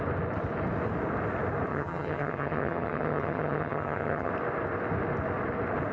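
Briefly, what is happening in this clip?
Kugoo G Booster dual-motor electric scooter ridden flat out at about 50 km/h: a steady rush of wind and tyre noise on tarmac, with a faint steady hum underneath.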